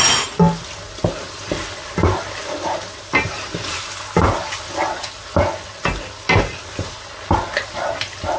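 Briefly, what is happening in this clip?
Wooden spoon stirring and scraping minced meat and tomato puree in a nonstick frying pan, with many sharp knocks of the spoon on the pan over a faint sizzle.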